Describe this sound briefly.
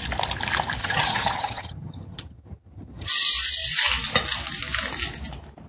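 Kitchen preparation noises.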